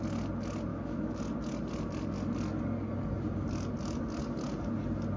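Hand trigger spray bottle squirting a vinegar-and-water mist onto brisket in quick repeated spritzes, two or three a second, stopping shortly before the end. A lawn mower engine runs steadily in the background throughout.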